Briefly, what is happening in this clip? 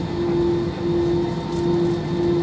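Airliner cabin noise while taxiing on the ground: the jet engines at low thrust give a steady hum.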